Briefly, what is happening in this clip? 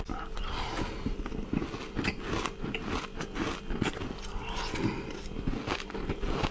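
Ice crunched and bitten close to the microphone.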